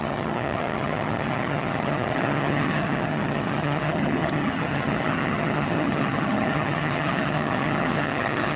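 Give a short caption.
British Airways Boeing 777 landing and rolling out.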